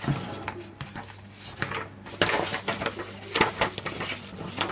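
Objects being handled and shifted about on a work table: scattered rustles and a few light knocks, in no regular rhythm.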